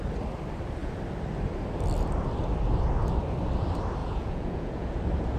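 Steady rush of wind buffeting the microphone and surf washing against the rocks below, with a few faint high ticks two to four seconds in.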